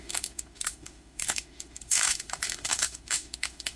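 Foil wrapper of a stick of chewing gum crinkling and tearing as it is peeled open by hand: a string of short crackles, with a louder rustle about two seconds in.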